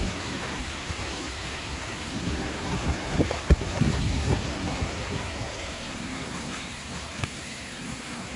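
Cyclone wind gusting against the phone's microphone: a steady rushing hiss under uneven low rumbling buffets, with a few sharp clicks in the middle.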